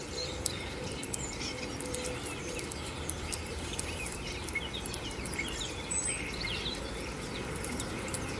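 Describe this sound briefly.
Small songbirds chirping and twittering: many short high calls scattered throughout.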